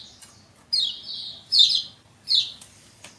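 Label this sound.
white-eye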